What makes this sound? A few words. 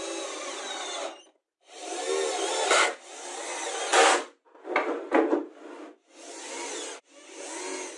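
cordless drill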